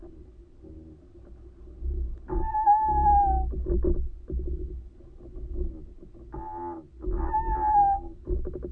Utena, Lithuania, tree that plays
I have named this pine tree "a cello". Avantgarde, with SunnO))) overtones...contact mics recording.
4 March 2021, 16:50